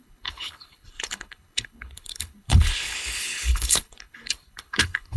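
Plastic shrink wrap on a boxed album crinkling and rustling as the album is handled and turned, with a longer crinkle about two and a half seconds in and a few soft thumps.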